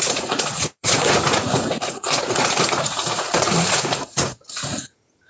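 Rustling and handling noise as hands sort through small jewelry items, in several stretches with brief gaps, stopping abruptly about four and a half seconds in.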